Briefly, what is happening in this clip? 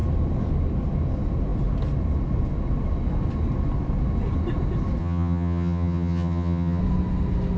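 Steady low rumble of an Airbus A320's cabin with the jet engines and air systems running.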